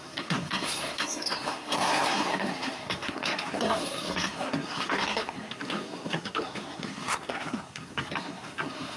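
Great Dane puppies scrambling and playing on a wooden deck: paws and claws click and scuff on the boards again and again, with a louder scuffle about one and a half seconds in.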